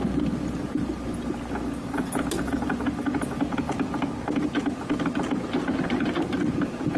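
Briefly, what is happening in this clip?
Capresso CoffeeTEAM TS drip coffee maker brewing: water percolating through its thermal-block heater, heard as many irregular small clicks and pops over a faint steady hum.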